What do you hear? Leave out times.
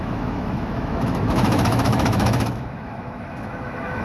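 Steady engine and road noise heard inside a vehicle's cab while driving, with a rattling drone.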